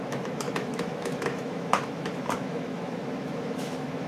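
Scattered light clicks and ticks of a small precision screwdriver working screws out of a plastic laptop bottom case, with a couple of sharper clicks about two seconds in.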